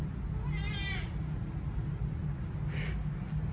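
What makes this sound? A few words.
cat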